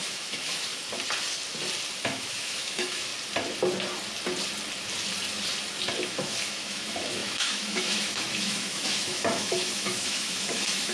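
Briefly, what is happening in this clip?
Sliced onion, green chillies and tempering spices (mustard seeds, fennel seeds, dried red chillies) frying in hot oil in a ceramic-coated pan, with a steady crackling sizzle that grows louder. A spatula stirs and scrapes through the pan.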